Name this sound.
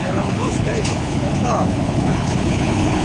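truck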